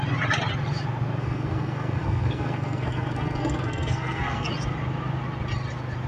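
A vehicle's engine running with a steady low hum, with road noise, while driving along a street.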